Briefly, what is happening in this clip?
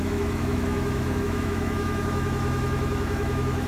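An engine running steadily with an even low drone.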